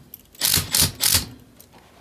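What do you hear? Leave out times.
Scattered knocks, clicks and clanks of metal blower parts and hand tools being handled during an ECM blower motor swap.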